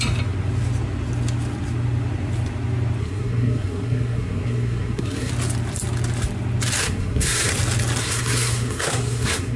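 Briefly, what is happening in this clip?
Plastic wrap crinkling and rustling as a sandwich is wrapped tightly by hand.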